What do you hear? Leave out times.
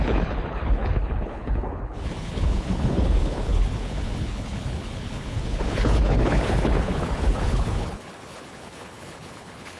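Thunderstorm: heavy rain with rolling thunder.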